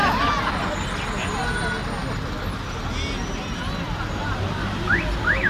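Street traffic with a city bus's engine running close by, a steady low rumble under the chatter of a watching crowd. Two quick high rising-and-falling tones sound near the end.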